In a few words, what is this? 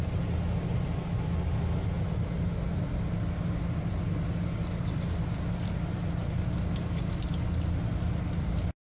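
engine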